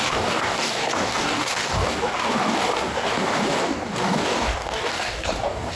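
Shallow stream water sloshing and splashing irregularly as someone wades through it.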